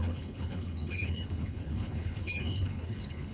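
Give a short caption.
Tram running along street track, heard from inside the car.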